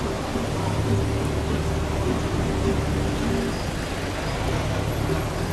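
Road traffic: cars and taxis driving through an intersection, with steady low engine noise and tyre sound.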